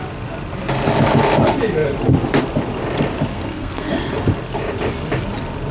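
Handling noise of tweezers and small plastic and metal phone parts being fitted into a smartphone frame: a run of light clicks and scrapes, with the sharpest click a little before halfway and scattered lighter clicks after.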